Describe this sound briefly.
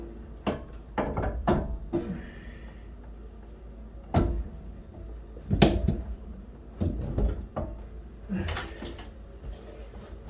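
Irregular clunks and knocks of heavy metal parts being handled and worked into place, about a dozen, a few with a short metallic ring, with a couple of brief scrapes.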